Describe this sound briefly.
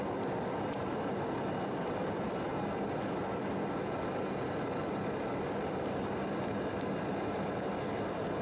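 Steady cabin noise of an Embraer 170 airliner climbing after takeoff: the even hum of its turbofan engines and rushing airflow, with faint steady tones running through it.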